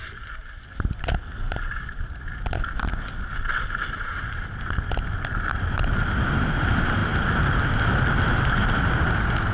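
Snow hissing and scraping under a rider's edges while sliding downhill, with wind rumbling on the microphone and a few sharp clicks. The hiss grows steadier and louder from about halfway through.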